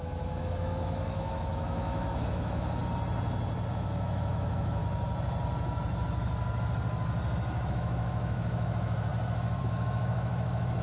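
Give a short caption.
Diesel freight train passing close by.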